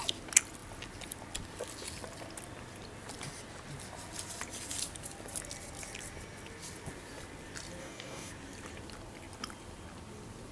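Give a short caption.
Close-miked eating.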